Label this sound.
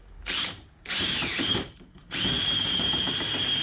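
cordless drill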